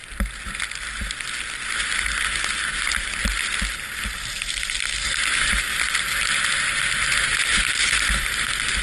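Snowboard sliding through powder snow: a steady hiss that grows louder from about one and a half seconds in, with irregular low thumps.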